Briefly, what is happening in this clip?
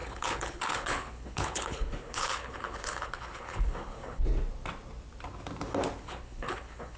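Small plastic LEGO pieces clicking and clattering in an irregular string as they are picked from a loose pile and pressed onto a plate.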